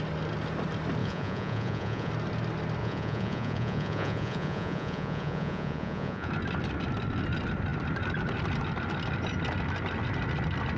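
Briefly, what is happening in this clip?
Sailboat's auxiliary engine running in gear at low revs with a steady hum.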